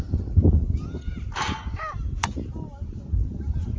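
Wind rumbling on the microphone on an open court, with a few short high calls that rise and fall in the middle and a single sharp knock about two and a half seconds in.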